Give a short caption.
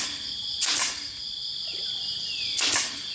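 Pneumatic nail gun firing nails into bamboo.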